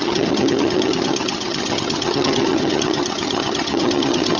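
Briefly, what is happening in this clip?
Sewing machine stitching free-motion embroidery on a hooped towel.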